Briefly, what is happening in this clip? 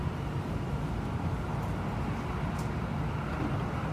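Inside a moving train carriage.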